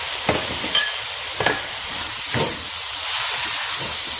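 Stir-frying in a pan: steady sizzling, with a spatula scraping and knocking against the pan several times.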